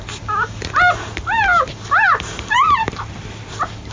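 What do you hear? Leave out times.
Five-day-old Labrador Retriever puppies crying while jostling to nurse: a run of about a dozen short, high squeals, each rising and falling in pitch.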